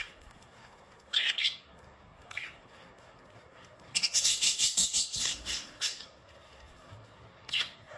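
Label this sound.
budgerigar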